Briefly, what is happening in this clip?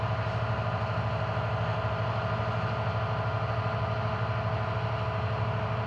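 EMD SD70-series diesel helper locomotives running under heavy load to start a loaded coal train.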